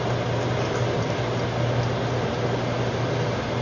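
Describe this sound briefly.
Steady low hum with an even hiss: indoor room background noise, with a few faint small clicks of people chewing fried fish.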